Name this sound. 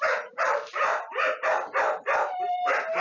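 dog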